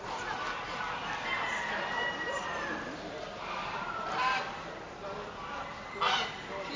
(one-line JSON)
{"title": "Kansas State Fairgrounds, E 20th Ave, Hutchinson, KS, USA - Southeast Corner, Poultry Building", "date": "2017-09-09 16:11:00", "description": "A Chinese Light Goose (Champion) and a medium Old Buff Gander (Champion) talk. Other poultry are heard in the background. Stereo mics (Audiotalaia-Primo ECM 172), recorded via Olympus LS-10.", "latitude": "38.08", "longitude": "-97.93", "altitude": "469", "timezone": "America/Chicago"}